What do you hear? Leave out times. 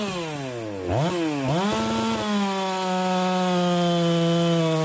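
Husqvarna 372XPW two-stroke chainsaw at high revs, cutting through a large log.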